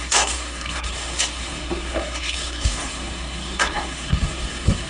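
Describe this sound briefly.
Handling noise as a chest-worn metal washboard and a shovel guitar are strapped on and picked up: scattered, irregular knocks and clicks, some dull thumps and some sharp ticks, over a faint steady hum.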